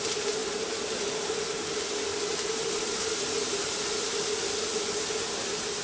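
Gas wok range running at a Chinese restaurant stove: a steady flame hiss with a steady hum, which drops out briefly near the end.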